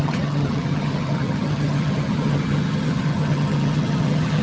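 Motorboat engine running with a steady low hum that slowly gets louder.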